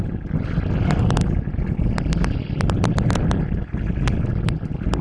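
Hybrid Electric Train running along the track, heard from inside the passenger car: a steady heavy low rumble with frequent irregular sharp clicks and rattles.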